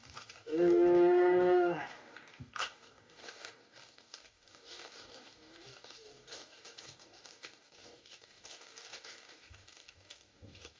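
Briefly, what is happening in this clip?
Thin plastic packaging crinkling and crackling as small accessories are picked out of their bags by hand.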